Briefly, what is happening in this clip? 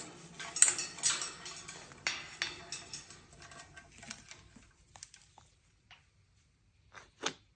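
Scarlet macaws clambering about a metal wire cage: irregular clicks and clinks of beaks and claws on the bars.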